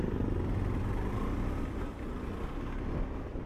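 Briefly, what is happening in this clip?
KTM Adventure motorcycle's single-cylinder engine running steadily at low road speed, heard from the rider's seat.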